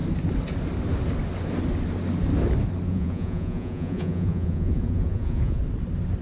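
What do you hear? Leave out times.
Fishing boat's machinery running with a steady low hum, under a constant wash of wind on the microphone and the sea around the hull.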